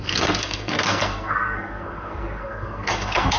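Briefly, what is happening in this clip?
Three short clusters of clicking and clattering, kitchen utensils knocking against ceramic bowls.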